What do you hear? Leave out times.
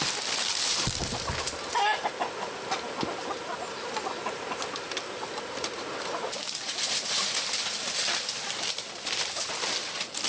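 Chickens clucking, with many short clicks and rustles among the calls.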